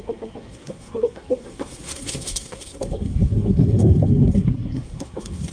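Chickens clucking in short, low notes. About two and a half seconds in, a loud low rumble of noise takes over.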